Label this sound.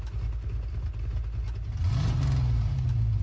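car engine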